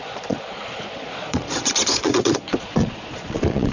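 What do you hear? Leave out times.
Cordless drill driving exterior screws into OSB roof sheathing.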